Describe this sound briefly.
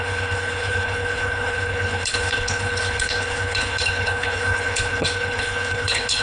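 Glass dishes and a spoon clinking as spices are tipped from a glass dish into a glass mixing bowl.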